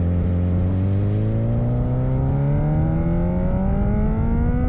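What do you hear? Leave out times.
Sport motorcycle engine on the move.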